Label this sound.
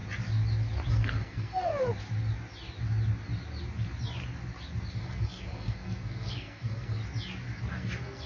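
animal chirps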